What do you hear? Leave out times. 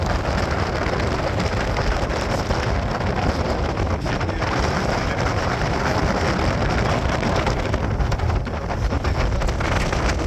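Wind buffeting the microphone aboard a moving ferry: a loud, steady rushing noise with an uneven rumble underneath.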